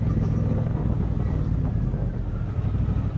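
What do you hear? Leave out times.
Triumph Bonneville Speedmaster's 1200 cc parallel-twin engine and exhaust running steadily as the motorcycle cruises, heard from the bike itself with some road and wind noise.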